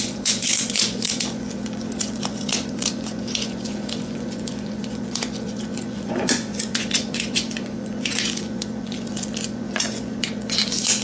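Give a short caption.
Lobster tail shells cracking and crunching as they are pulled apart by hand.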